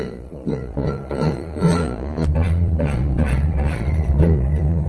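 A steady low mechanical rumble of heavy plant machinery sets in about two and a half seconds in and keeps going, after a run of short, repeated sounds coming about twice a second.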